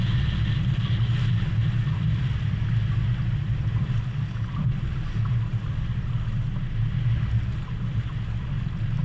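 Wind buffeting the microphone over the rush of water along the hull of a Contessa 28 sailboat under sail, heeled and making way. A single short knock about four seconds in.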